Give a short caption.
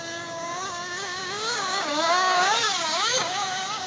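RC buggy's motor running hard around a dirt track, its pitch rising and falling with the throttle.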